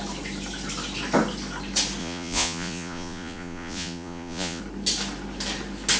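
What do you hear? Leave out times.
Tap water running into a kitchen sink.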